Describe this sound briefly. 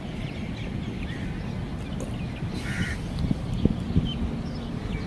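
Outdoor park ambience: a steady low rumble.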